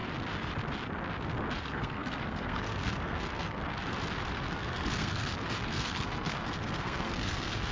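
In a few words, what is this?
wind noise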